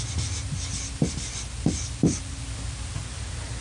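Marker writing on a whiteboard: faint scratching with a few short, sharp strokes, stopping about two and a half seconds in.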